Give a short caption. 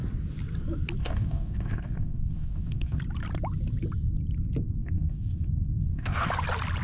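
Water sloshing and lapping at the side of a boat as a smallmouth bass is lowered by hand and released.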